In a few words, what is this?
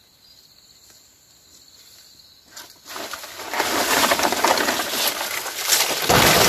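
rustling foliage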